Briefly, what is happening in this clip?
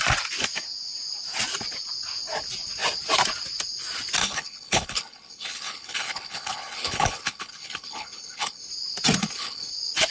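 Knife cutting into a bamboo shoot and its husk sheaths tearing away, heard as scattered sharp knocks and short bursts of tearing and scraping, busiest in a few clusters. A steady high-pitched insect drone runs underneath.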